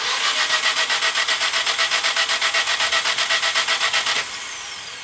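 Starter motor cranking a three-cylinder petrol engine at a steady pulsing rate of about seven beats a second. The engine does not fire, because its fuel injectors are disconnected. The cranking stops suddenly about four and a half seconds in and is followed by a fainter falling whine as it spins down.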